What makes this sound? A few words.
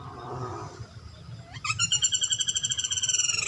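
animal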